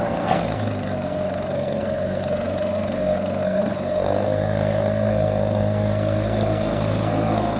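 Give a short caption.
Small Tohatsu outboard motor running steadily as it pushes a loaded inflatable boat along a narrow channel.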